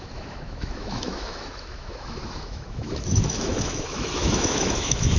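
Wind buffeting the microphone over small waves lapping at the lake shore; from about two and a half seconds in, louder splashing as a hooked fish thrashes in the shallows.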